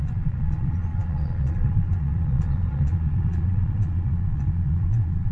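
Vehicle engine idling, heard from inside the cab: a steady low hum with faint light ticks. It cuts off suddenly near the end.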